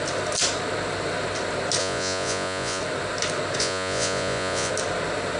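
Hard-boiled egg being peeled by hand: a few small, sharp clicks and crackles of shell breaking off at irregular intervals, over a steady low background hum.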